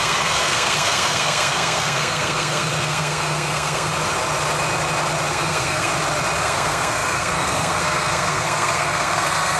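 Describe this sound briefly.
Jet airliner engines heard from the ground.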